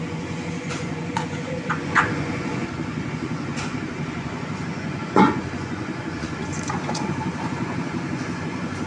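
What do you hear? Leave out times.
Electric countertop blender blending a milkshake.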